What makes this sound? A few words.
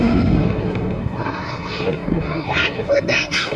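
firework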